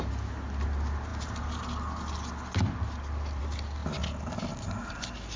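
Glossy 1993-94 Upper Deck basketball trading cards being handled and laid down on a table, with one sharp tap a little before two and a half seconds in, over a low steady hum.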